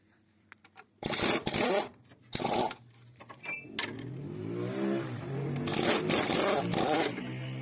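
Mercedes-Benz engine starting up and running: loud noisy bursts after about a second and a half, then an engine note that rises and falls, more loud bursts about five and a half seconds in, and a steady idle near the end.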